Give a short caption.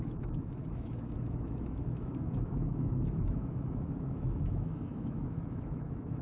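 Engine and tyre road noise of a moving car heard from inside the cabin through a dash cam, a steady low rumble.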